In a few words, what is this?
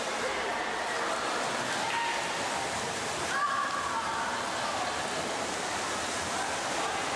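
swimming race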